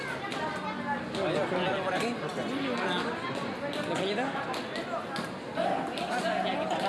Sevilla, Provinz Sevilla, Spanien - Sevilla - Plaza de San Andres - street bars
At the Plaza de SAn Andres in the evening. The sound of people sitting outside at the street bars talking - a singer and a guitar player.
international city sounds - topographic field recordings and social ambiences